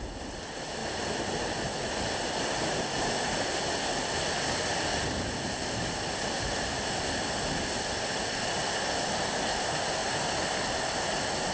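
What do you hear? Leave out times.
Steady, loud roar of microburst wind and heavy rain, with gusts buffeting the microphone.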